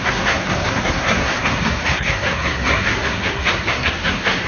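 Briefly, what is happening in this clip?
Durango & Silverton No. 481, a K-36 2-8-2 narrow-gauge steam locomotive, under way with its passenger train.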